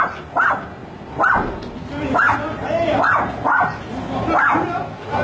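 A dog barking repeatedly: about eight short, loud barks at an uneven pace, roughly one every half second to second.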